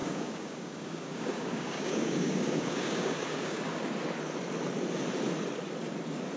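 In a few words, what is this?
ocean waves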